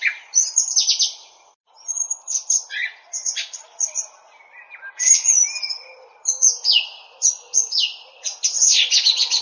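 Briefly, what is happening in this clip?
Small birds chirping and trilling in quick, high bursts.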